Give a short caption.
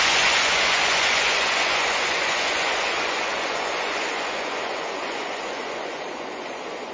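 Steady rushing noise of small waves washing onto a sandy beach, gradually fading away.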